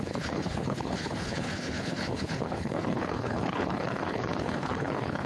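Heavy, steady wind buffeting on the phone's microphone while riding a TVS XL100 moped along the road, with the moped's running and road noise beneath it.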